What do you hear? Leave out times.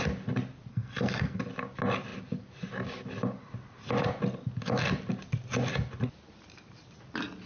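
Chef's knife chopping onion and green onion on a wooden cutting board: quick, even knocks of the blade on the board.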